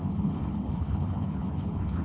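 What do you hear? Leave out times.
Graphite pencil drawing on a sheet of paper: faint, short scratching strokes as a small circle is sketched.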